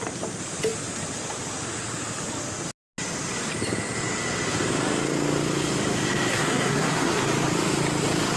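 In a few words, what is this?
motor hum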